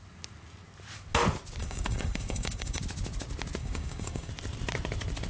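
A single loud sharp crack about a second in, fitting a neck crack as the barber twists the head held between his hands, then a fast run of hand strikes and taps on the head and scalp, several a second.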